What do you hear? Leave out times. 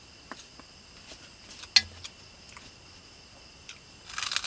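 Night insects chirring steadily, under the small clicks of a spoon on a plate while someone eats.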